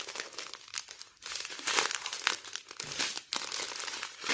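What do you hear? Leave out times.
Small plastic bags of diamond-painting drills crinkling as they are handled and sorted.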